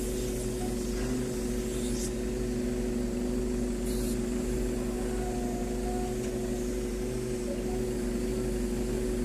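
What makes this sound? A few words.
crane engine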